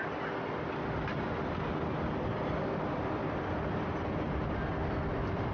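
Amusement-park ambience: a steady low rumble of ride machinery with a steady hum and distant voices.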